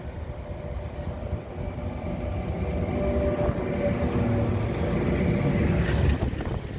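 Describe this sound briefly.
Medway Class 5600 (Siemens EuroSprinter) electric locomotive and its container freight train passing close by.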